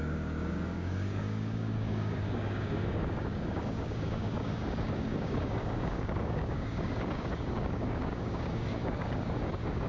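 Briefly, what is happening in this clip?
Honda Navi scooter's small single-cylinder four-stroke engine pulling away.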